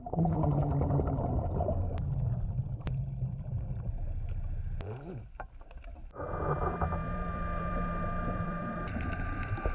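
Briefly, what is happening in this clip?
A diver breathing underwater through a regulator fed by a surface-supplied hookah hose: several breaths, the inhalations drawing a steady whining squeal and the exhalations letting out rumbling bubbles with a falling pitch.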